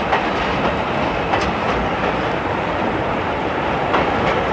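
JNR Class C62 steam locomotive working, with a steady rush of steam and a few sharp, irregular knocks.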